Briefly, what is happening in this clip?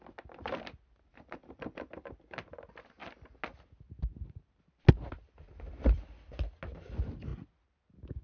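A small cardboard gift box being handled and opened: the lid scraping and paper rustling in irregular bursts.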